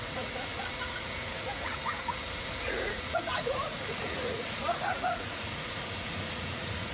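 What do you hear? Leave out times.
High-pressure washer jet spraying steadily onto a person's body: a constant hiss of water.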